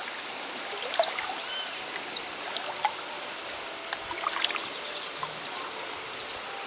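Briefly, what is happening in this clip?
Birds chirping and calling throughout, many short calls.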